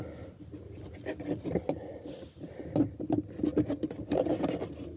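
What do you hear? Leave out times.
Irregular plastic clicks, scrapes and knocks as the lower steering column cover of a 2001 Chevy Impala is worked loose from its hidden retaining hooks.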